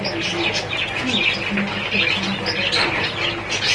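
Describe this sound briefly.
Caged parakeets chirping and chattering: a steady stream of short, high calls.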